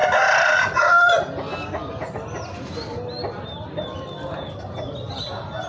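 A fighting rooster (ayam jago) crowing once, loud, lasting about a second and a half at the start. Afterwards only faint high chirps and background murmur.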